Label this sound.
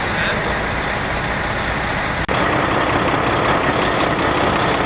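fire truck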